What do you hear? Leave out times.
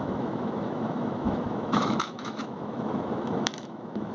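Light clicks and taps from small plastic string-light bulbs being handled and fitted together by hand.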